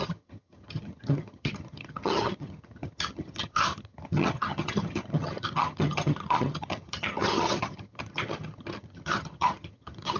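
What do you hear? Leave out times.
Two people eating soft dal khichdi with their hands close to the microphone.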